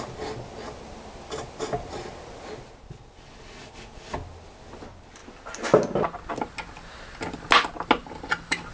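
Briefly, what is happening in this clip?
Scattered knocks and clicks as wooden jig blocks and a circular saw blade are handled on a bench.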